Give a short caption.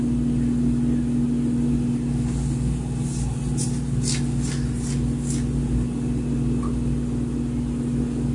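A steady low hum.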